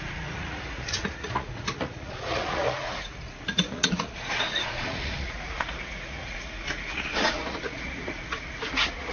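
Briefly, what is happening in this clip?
A metal ladle clinking and scraping against clay pots and a steel plate while paye is served, in short scattered knocks.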